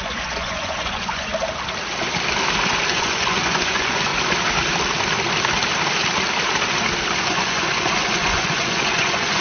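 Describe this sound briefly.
Small woodland brooks trickling and splashing over stones and leaves, a steady rush of running water.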